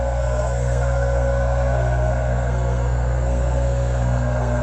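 Diesel engine of a yellow compact wheel loader running steadily, a continuous low drone with a faint steady whine over it.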